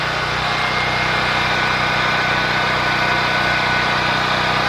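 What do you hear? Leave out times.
Harbor Freight portable generator's OHV gasoline engine, converted to tri-fuel, running steadily on natural gas.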